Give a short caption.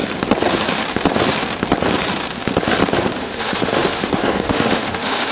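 Vendetta Cat 3 combination Roman candle by Brothers Pyrotechnics firing.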